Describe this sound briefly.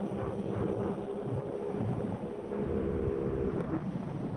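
Wind buffeting the microphone of a camera on a moving bicycle, with the noise of car traffic alongside.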